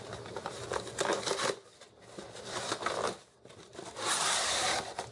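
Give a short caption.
Hands opening a corrugated cardboard shipping box.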